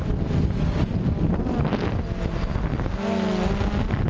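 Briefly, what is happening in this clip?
Quadcopter drone's electric motors and propellers running loudly right beside the on-board camera's microphone.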